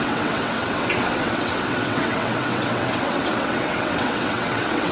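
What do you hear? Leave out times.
Besan pakoras deep-frying in hot ghee in a black iron karahi over a high flame: a steady sizzle full of small crackles.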